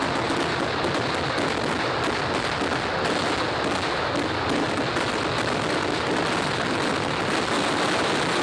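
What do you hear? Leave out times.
Kerala temple-festival fireworks (vedikkettu) going off in a dense barrage: explosions follow each other so fast that they run together into one loud, unbroken din with no gaps.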